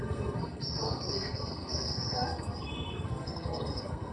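An insect's high buzzing trill starts about half a second in and runs for nearly two seconds, over a steady low rumble.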